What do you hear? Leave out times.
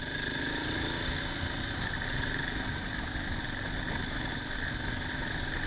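Dual-sport motorcycle engine running steadily while riding along a dirt track, with rushing wind noise on the bike-mounted camera.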